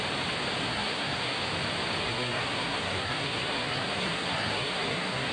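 Steady rushing of water from a small waterfall pouring into a rock pool.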